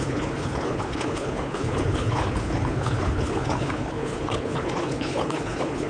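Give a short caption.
Rottweiler puppy licking yogurt out of a small cup held in a hand: a run of quick, irregular licking and lapping strokes.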